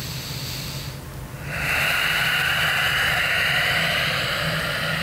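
A long breathy exhale starting about two seconds in and lasting about four seconds, over a steady low hum.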